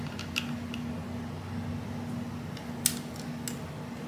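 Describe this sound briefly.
Light metallic clicks of a Ruger Mark III pistol's parts being handled and fitted during reassembly.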